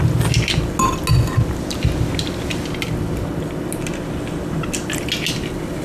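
Metal fork clinking and scraping against a glass bowl of noodle soup, as scattered light clicks with a sharper clink about a second in.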